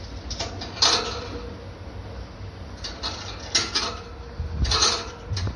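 Quaker parrot chewing and beaking a hanging toy of small brass bells: irregular metallic clinks and jingles in little clusters, the loudest about a second in and around four to five seconds in.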